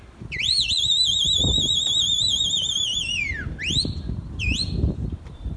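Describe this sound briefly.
Loud whistling by a person.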